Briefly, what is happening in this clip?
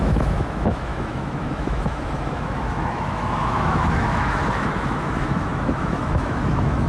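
Road and wind noise inside a pickup truck cruising on a highway.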